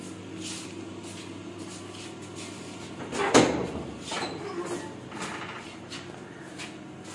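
A door being unlatched and pulled open: a loud clank just under three and a half seconds in, followed by a few smaller knocks and rattles. Footsteps and a steady low hum run underneath.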